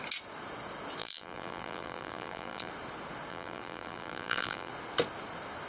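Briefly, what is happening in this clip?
Small out-the-front automatic knife worked by its thumb slide, its spring-driven blade snapping out and back into the handle.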